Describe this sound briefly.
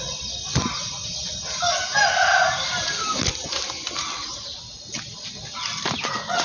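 Chickens clucking and a rooster crowing, mixed with higher bird chirps.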